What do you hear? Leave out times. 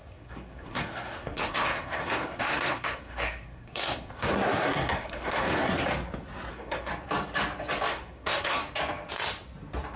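Metal latch clips on a diesel air heater's case clicking and clinking as they are worked by hand.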